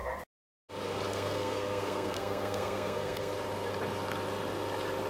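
A few short high-pitched sounds, then a sudden break, after which a small passenger motorboat's engine runs steadily with a deep hum and an even higher drone.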